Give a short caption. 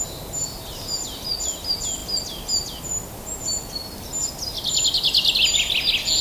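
Outdoor nature ambience: birds singing in repeated runs of quick, falling notes.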